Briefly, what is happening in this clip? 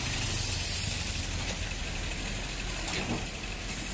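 Diesel engines of loaded lorries running as they crawl past on a rough road, with a motor scooter among them.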